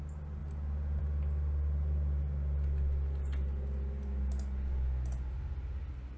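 Scattered computer keyboard and mouse clicks over a steady low hum.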